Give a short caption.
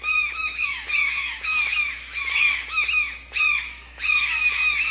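A flock of birds squawking, with many harsh calls repeating rapidly and overlapping.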